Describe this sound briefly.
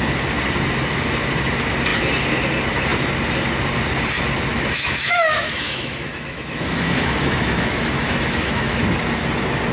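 Semi truck's diesel engine idling.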